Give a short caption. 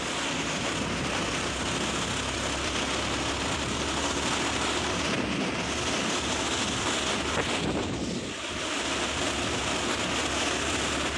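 Wind rushing over the microphone of a moving motorcycle, with the engine running steadily underneath.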